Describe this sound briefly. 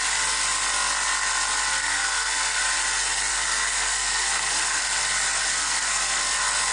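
Scheppach bench grinder switched on and spinning up.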